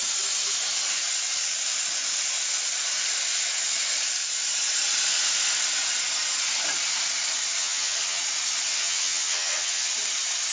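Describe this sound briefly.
Steam locomotive, a USATC S160 2-8-0, venting steam in a loud, steady hiss.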